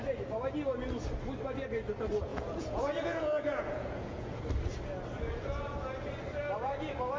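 Voices shouting in a boxing arena during a round, with a few sharp smacks of gloves landing.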